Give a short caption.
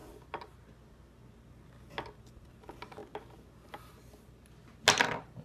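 3D-printed plastic figurines being handled on a wooden table: scattered light clicks and taps.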